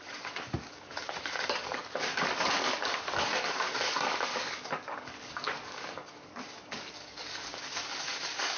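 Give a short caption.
Hands unwrapping a small packaged incense burner.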